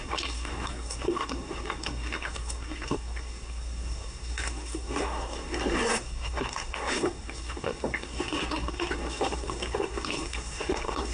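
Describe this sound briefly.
Close-up eating sounds of soft creme brulee cookie non-dairy ice cream: wet chewing and lip smacks, with a metal spoon scraping and scooping through the ice cream. Many short clicks come and go throughout, over a steady low hum.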